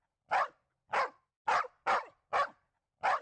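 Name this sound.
dog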